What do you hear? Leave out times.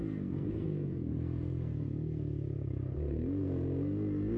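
Sport ATV single-cylinder four-stroke engine running along a trail, its pitch rising and falling as the throttle opens and closes.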